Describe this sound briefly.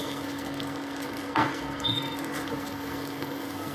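Beef rendang sizzling in a non-stick frying pan over a steady low hum.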